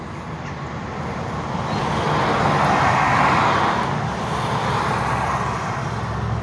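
A car driving past: road noise that rises to its loudest about halfway through and then falls away.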